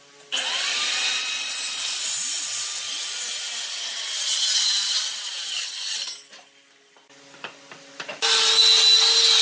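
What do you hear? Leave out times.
Handheld Dekton circular saw cutting wooden boards in four separate passes: each time the motor whines up to speed, runs through the cut, and winds down with a falling pitch when released.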